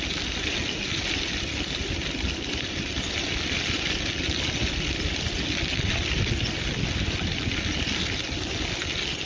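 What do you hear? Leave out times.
Bicycle rolling steadily along a crushed-stone rail trail: constant crunching of the tyres on the gravel with light rattling, and a few sharper ticks.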